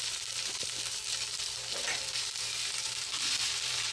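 Fried rice sizzling in a hot wok as a wooden spatula stirs and tosses it, with scattered clicks of the spatula on the pan. The sizzle swells louder near the end and stops on a sharp knock.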